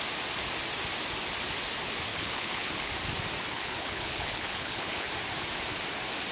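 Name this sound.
rain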